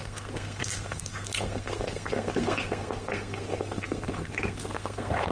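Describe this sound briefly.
Close-miked chewing of steamed chicken momo dumplings in tomato chutney: soft wet mouth sounds, lip smacks and small clicks, with a few louder, longer wet bursts spread through. A faint steady low hum runs underneath.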